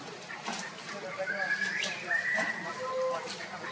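A monkey's high-pitched drawn-out call, rising then holding steady, about one and a half seconds in, followed by a few shorter, lower calls; scattered light clicks throughout.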